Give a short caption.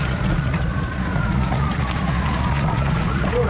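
Emergency-vehicle siren.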